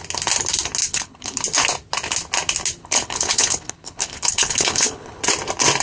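Foil wrapper of a football trading-card pack being torn open and crinkled in the hands, in short bursts of crackling with brief pauses between them.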